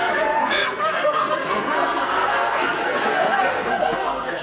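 Studio audience laughing, many voices together, steady and unbroken.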